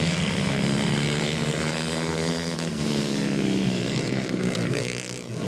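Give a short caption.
A pack of grasstrack racing motorcycles at full throttle.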